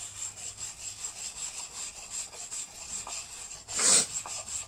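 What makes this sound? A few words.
rubbing on stone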